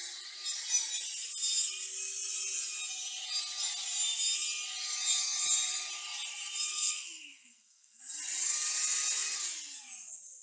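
Einhell angle grinder grinding the edge of a clamped 2 mm steel plate, a steady grinding noise over the motor's whine. About seven seconds in the trigger is let go and the motor winds down, then it is switched on again about a second later, spinning up and running free off the work.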